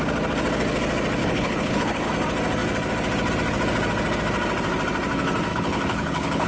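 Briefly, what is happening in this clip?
Engine of a small river car ferry running steadily as the ferry moves off from the landing and crosses the river.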